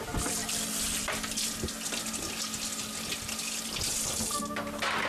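Kitchen tap running into a sink for about four seconds, water splashing, then shut off, with a few small clicks and knocks and a short louder noise near the end.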